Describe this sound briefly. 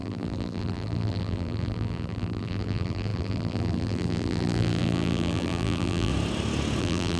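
Road traffic going by in a steady rumble.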